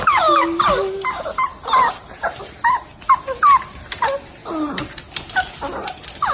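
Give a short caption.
Seven-week-old boxer puppies whimpering in many short, high calls that fall in pitch.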